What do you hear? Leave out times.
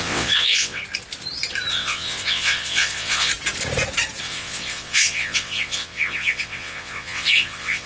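Aviary cage birds, budgerigars and finches, chirping in runs of short, high, falling calls, with now and then a brief wing flutter.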